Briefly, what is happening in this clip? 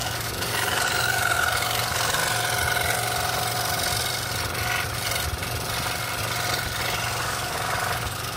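Scroll saw running with its fine blade cutting through a thin wooden workpiece: a steady motor hum under a cutting sound that rises and falls as the piece is fed and turned along the pattern.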